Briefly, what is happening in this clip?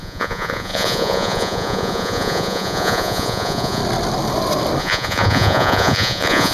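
Skateboard wheels rolling on asphalt.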